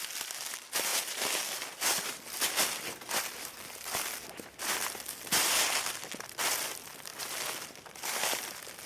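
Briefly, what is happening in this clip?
Footsteps crunching through dry fallen leaves, one crunch with each stride at a steady walking pace.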